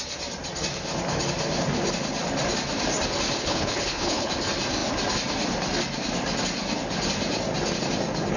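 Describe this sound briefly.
Homemade fixed-chamber round baler running, its steel chamber rollers turning with a dense, rapid mechanical clatter.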